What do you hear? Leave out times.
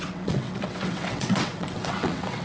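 Cigar boxes being handled on the wooden shelves of a cabinet humidor: a scatter of light knocks and taps.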